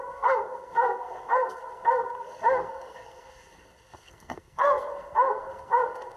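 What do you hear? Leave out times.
A coonhound barking treed at a tree holding raccoons.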